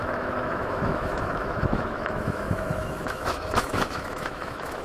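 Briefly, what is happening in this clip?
Kaabo Wolf Warrior 11 dual-motor electric scooter ridden over city streets: steady tyre and road noise with scattered knocks and rattles, and short humming tones that come and go.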